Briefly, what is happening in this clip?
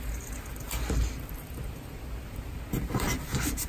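Light paper handling: small sticker and paper rustles and a few sparse clicks and taps of fingers pressing stickers onto a planner page.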